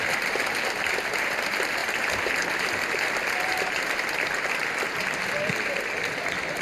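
Large audience applauding steadily as a guest is welcomed onstage.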